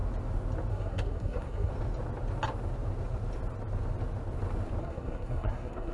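Camper van driving slowly in traffic, heard from inside the cab: a steady low engine and road rumble, with a couple of light clicks about one and two and a half seconds in.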